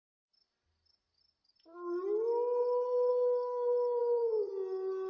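A single long wolf howl begins about two seconds in. It glides up in pitch, holds steady, then drops to a lower held note near the end, with a brief low rumble underneath.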